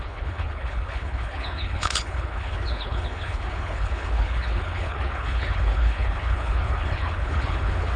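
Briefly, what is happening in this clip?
An approaching train hauled by an MLW M420 and an Alco C420 diesel locomotive: a low engine rumble that grows steadily louder.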